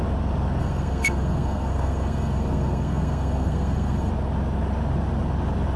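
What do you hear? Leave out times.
River boat's engine running with a steady low drone, heard from on board.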